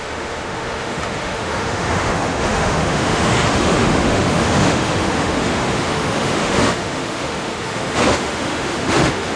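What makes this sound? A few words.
outdoor ambience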